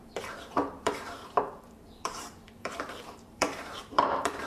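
A steel spoon stirring thick mango matho (strained-yogurt sweet) in a ceramic bowl. The spoon scrapes and knocks against the bowl in short, irregular strokes, about two a second.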